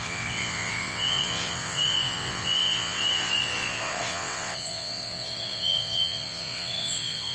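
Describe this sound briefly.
Soft handling and creasing of origami paper being folded by hand, with a few faint clicks and low bumps against the table.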